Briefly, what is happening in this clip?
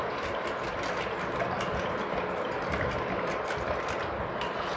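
Wooden hand churner (mathani) twirled rapidly between the palms in a steel bowl of curd and water, making a steady churning and sloshing with a fast, continuous rattle, as the buttermilk is whipped smooth.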